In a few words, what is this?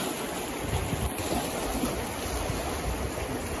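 river water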